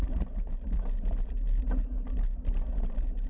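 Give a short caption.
Small waves lapping and trickling at the lake shore right by the camera.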